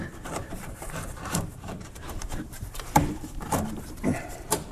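Scattered light clicks, taps and scrapes of a new nickel-copper brake line being handled and fed down through a car's engine bay, the tubing knocking against parts as it goes.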